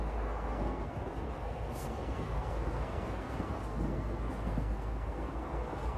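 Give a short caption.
Indian Railways ICF passenger coach running along the track, heard from inside the coach: a steady deep rumble and rattle of wheels on rail.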